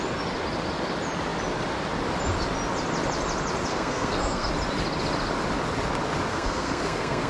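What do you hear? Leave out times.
Steady rush of a fast-flowing river running over shallow rapids.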